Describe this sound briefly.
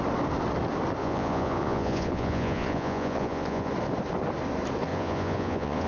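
Audi TT driven at speed on a race circuit, heard from inside the cabin: the engine running under load beneath heavy road and wind noise.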